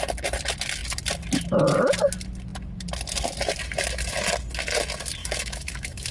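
Plastic candy-bar wrapper crinkling and rustling as it is pulled and twisted by hand in a struggle to open it. About a second in comes a short strained groan that rises in pitch.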